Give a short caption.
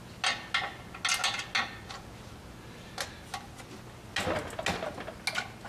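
Ratchet wrench clicking in irregular spurts as it loosens and backs out the clutch pressure-plate bolts.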